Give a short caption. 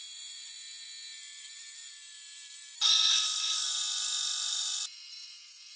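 Bandsaw running and cutting a thin slab from a block of padauk (Pterocarpus) hardwood.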